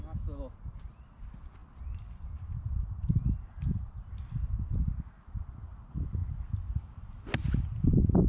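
Low rumble of wind on the microphone, then, near the end, a single sharp click of a golf wedge striking the ball off the fairway turf.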